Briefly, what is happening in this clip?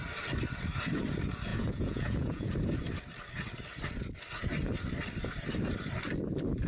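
Hand ice auger drilling a hole through river ice, its blades grinding and scraping through the ice in uneven pulses.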